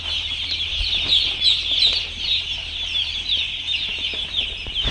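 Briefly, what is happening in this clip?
Hundreds of day-old broiler chicks peeping all at once: a dense, continuous chorus of short high chirps overlapping one another, with a low steady hum underneath.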